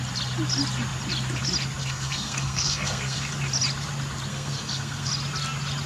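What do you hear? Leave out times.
Outdoor ambience: a steady low drone like a distant engine, under many short high-pitched chirps scattered throughout.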